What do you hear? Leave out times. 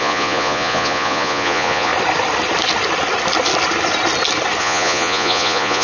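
Steady outdoor ambience with a thin, continuous high-pitched insect drone over a hiss, and scattered light clicks and crackles from hands peeling garlic cloves.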